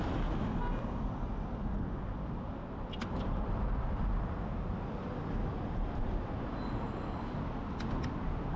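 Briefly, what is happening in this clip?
City street traffic heard from a moving bicycle: a steady rumble of cars.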